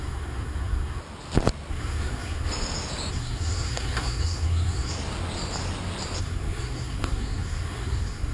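Birds calling with short, high chirps repeated over several seconds, after two sharp knocks about one and a half seconds in.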